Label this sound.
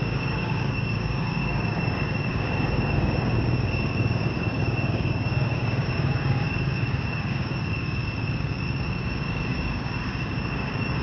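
ambient noise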